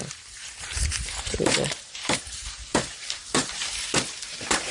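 Chopper blade chopping firewood: six sharp, evenly paced chops about every 0.6 seconds, starting about one and a half seconds in.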